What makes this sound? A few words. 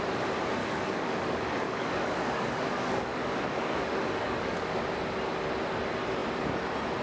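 ambient noise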